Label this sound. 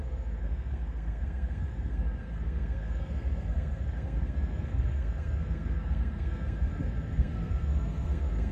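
train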